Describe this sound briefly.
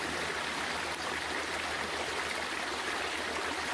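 Fast-flowing forest stream rushing steadily.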